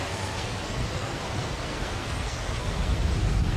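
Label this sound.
microphone wind noise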